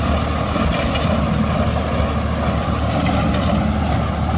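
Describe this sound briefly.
Ford 4560 tractor engine running steadily under load, driving a reaper binder through standing wheat, with the reaper's mechanical clatter and a few sharp clicks.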